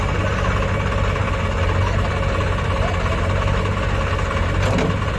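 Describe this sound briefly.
Diesel tractor engine running at a steady speed, a low even drone.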